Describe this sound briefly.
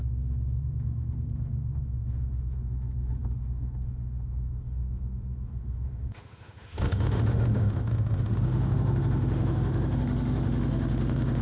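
Steady low rumble inside a pickup cab on the road.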